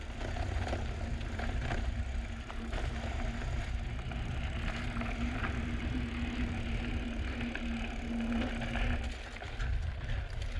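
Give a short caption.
A drop-bar mountain bike riding a dirt and rock trail: tyres crunching over gravel and rock with the bike rattling, a few sharper knocks as it hits rocks, over a steady low rumble.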